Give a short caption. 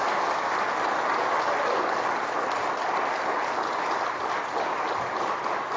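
Audience applauding steadily, a dense crowd of hand claps.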